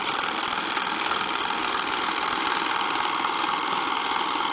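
Hand-built model solenoid engine running steadily at speed: the coil pulls the plunger each stroke to turn a small flywheel, a microswitch switching the coil, giving an even, continuous mechanical chatter.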